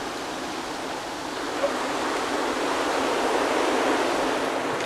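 Steady rushing of wind and surf, with no distinct knocks or clicks.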